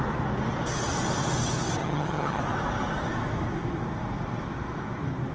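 Steady outdoor traffic noise, with a sharp hiss about a second in that lasts about a second.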